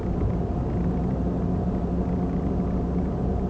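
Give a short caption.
Steady road and engine noise inside a moving car's cabin in traffic, with a constant low drone.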